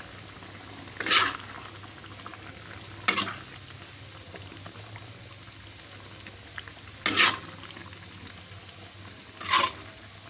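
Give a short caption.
Thick rendang gravy with beef simmering and sizzling in a metal pot, a steady bubbling hiss.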